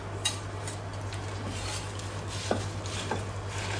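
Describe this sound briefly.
Carving knife sawing through a rolled beef roast on a wooden cutting board, in short bursts of strokes, with a few sharp taps of the blade and fork against the board. A steady low hum sits underneath.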